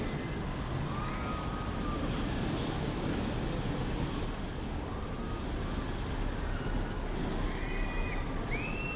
Berlin, Dircksenstr. - christmas fun fair rollercoaster
christmas market fun fair, small rollercoaster called Wilde Maus.
Berlin, Deutschland